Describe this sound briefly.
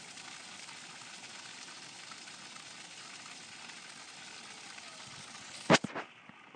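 Steady rush of flowing water.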